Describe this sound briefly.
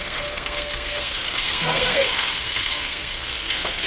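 Cubed raw chicken sizzling and crackling in hot oil in a wok as the pieces are dropped in.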